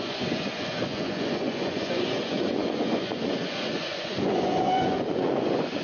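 Narrow-gauge steam locomotive Russell, a 1906 Hunslet 2-6-2T, standing and simmering with steam escaping, heard as a steady rushing noise. A brief faint tone sounds about four and a half seconds in.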